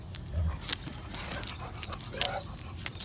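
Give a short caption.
A puppy and an older dog play-fighting, mostly quiet.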